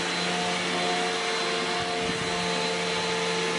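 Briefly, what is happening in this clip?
Upright vacuum cleaner motor running with a steady hum and whine.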